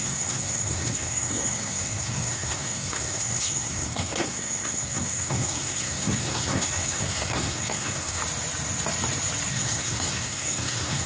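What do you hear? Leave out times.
Carrots and potatoes frying in oil in a pan: a steady sizzle with scattered pops and clicks as they are stirred with a wooden spatula.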